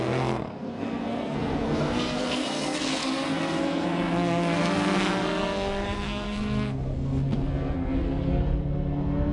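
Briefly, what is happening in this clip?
Racing car engines at race pace, their pitch climbing under acceleration and dropping at gear changes and braking as cars pass.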